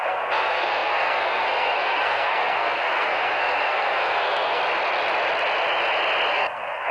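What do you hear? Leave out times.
FM radio receiver's speaker hissing with loud, steady static from the IO-86 satellite downlink, with no voice getting through: a noisy, weak signal.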